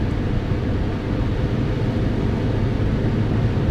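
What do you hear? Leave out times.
Car driving steadily along a country road, heard from inside the cabin: an even engine hum with tyre and road noise.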